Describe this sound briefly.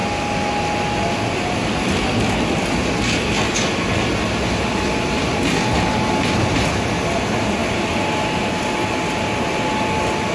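Electric tram running along its tracks, heard from inside the car: a steady rumble with a motor whine that glides up and down in pitch as it speeds up and slows, and a few sharp clicks from the rails.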